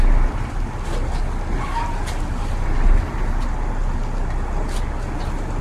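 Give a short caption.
Launch boat's engine running with a steady low hum, with a few light clicks scattered through.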